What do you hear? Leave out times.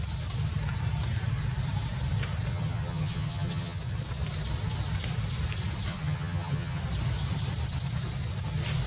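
Forest insects buzzing in a high, rapidly pulsing drone that swells and fades several times, over a steady low rumble.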